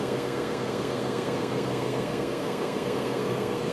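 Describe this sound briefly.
Steady engine-room machinery drone: running diesel generators and ventilation, a constant hum with several steady tones and no change in level.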